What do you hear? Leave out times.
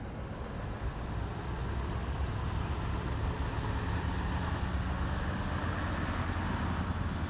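Heavy trucks' diesel engines rumbling as they drive slowly past, with horn toots.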